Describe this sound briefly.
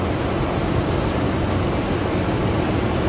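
Ocean surf breaking and washing up a sandy beach: a continuous, steady rush of waves.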